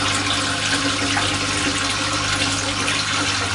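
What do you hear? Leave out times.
Aquarium water running and bubbling steadily from the air stream and pumps.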